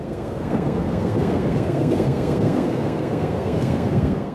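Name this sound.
ocean waves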